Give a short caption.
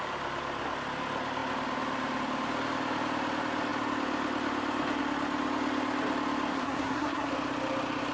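Case 580 Super K backhoe loader's diesel engine running steadily, with a handful of sharp metal clanks from the loader spread through it.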